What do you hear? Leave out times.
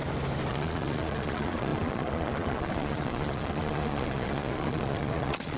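Helicopter in flight heard from inside its open-door cabin: steady, loud rotor and engine noise with a low hum and wind rush.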